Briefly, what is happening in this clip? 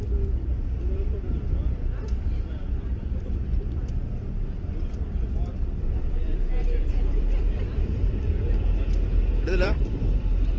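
Steady low rumble with indistinct voices of people in the background.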